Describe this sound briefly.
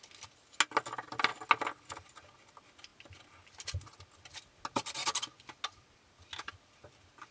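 Intermittent knocks, clatters and scrapes as a plywood shower niche box is handled and fitted into the wall opening.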